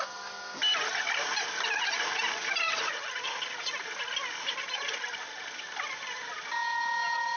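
MakerBot 3D printer running a print job: its stepper motors whine and buzz in shifting pitches as the print head and build plate move. A steady whine holds for about a second and a half near the end.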